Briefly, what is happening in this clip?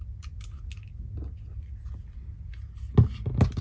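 Hand-held metal hole punch being handled on a cutting mat. There are a few knocks and clicks.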